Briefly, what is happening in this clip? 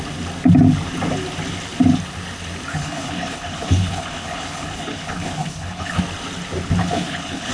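Small sailboat under sail: water rushing along the hull.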